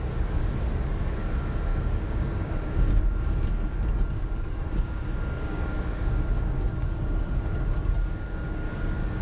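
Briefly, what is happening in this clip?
Cabin sound of a Reva G-Wiz electric car under way: a steady rumble of tyre and road noise with a thin, high, steady whine from the electric drive running over it.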